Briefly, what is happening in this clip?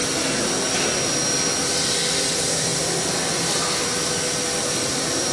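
CNC gantry machining center milling an aluminium mould cavity: a steady high whine over a continuous hissing rush of spindle, cutter and chips.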